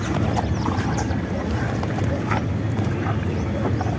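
A bull eating from a bucket: faint, irregular chewing and mouthing noises with a few soft clicks.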